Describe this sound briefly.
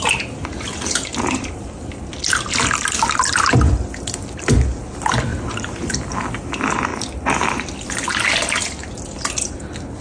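Water poured from a mug over a small dog in a sink bath.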